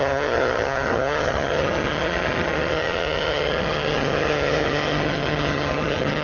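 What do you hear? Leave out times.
Tuned two-stroke scooter engines at full throttle in a drag run.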